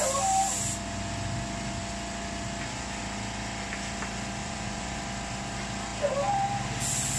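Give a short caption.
Air spray gun hissing as it lays a light mist coat of epoxy primer on a motorcycle fairing, the airflow stopping and starting several times as the trigger is released and pulled again. A steady low hum runs underneath.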